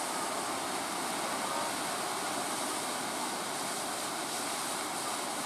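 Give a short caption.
Steady rushing of rough breaking waves and churning water, mixed with the drone of a small outrigger fishing boat's engine under way.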